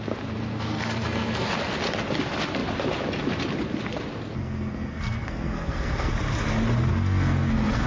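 Chevrolet Colorado ZR2 pickup driving slowly along a rough dirt trail: its engine running, with tyres crackling over dirt and dry leaves. About halfway through the sound changes, and the engine grows louder near the end as the truck rolls through mud.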